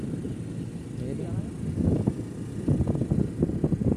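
A person talking indistinctly over the steady low rumble of a moving vehicle.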